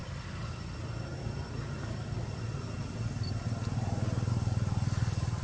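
A low, steady motor rumble that grows louder about four seconds in.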